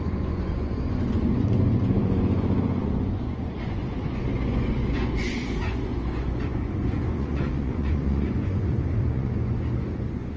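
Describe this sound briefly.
Diesel engine of a Freightliner tractor-trailer with a flatbed trailer running steadily as it drives past close by, with road noise.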